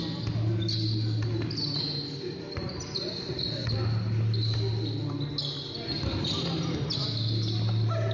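Indoor basketball play in a large hall: a basketball bouncing on the wooden court, short high squeaks of sneakers on the floor again and again, and players' voices, all with the hall's echo.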